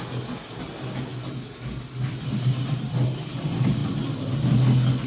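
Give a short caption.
An HO slot car (a Dodge Viper on an Autoworld chassis) running laps, its small electric motor whirring.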